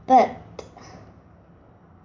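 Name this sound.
child voice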